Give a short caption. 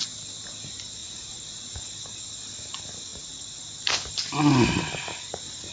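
A steady high-pitched insect drone.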